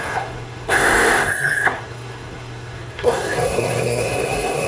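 CNC machine's stepper motors whining as the axes are jogged in short moves. A brief burst comes at the start and another about a second in that lasts about a second. A longer steady move begins about three seconds in and steps up in pitch shortly after it starts.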